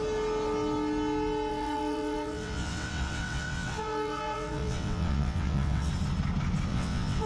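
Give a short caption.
WDM3A diesel locomotive sounding its multi-tone air horn in three blasts, long, short, long, over the low rumble of its engine and the goods train rolling past.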